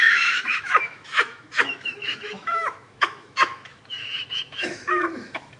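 People laughing hard in a string of short, breathy bursts, opening with a loud shriek of laughter.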